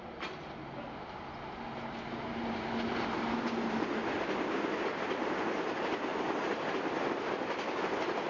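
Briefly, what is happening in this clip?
Two passenger trains passing at speed, one after the other. First comes a GE Genesis P32AC-DM diesel locomotive with Amtrak coaches, its engine running with a deep drone. Later a Metro-North M7A electric multiple unit rushes past, its steel wheels clattering over the rails.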